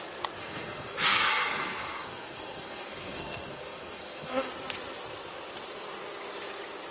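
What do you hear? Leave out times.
Steady buzzing of a large mass of honeybees at an open hive.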